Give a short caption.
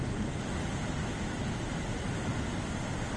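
Manavgat River's fast, turbulent water rushing and churning below the waterfall: a steady, deep, unbroken rush with no change in level.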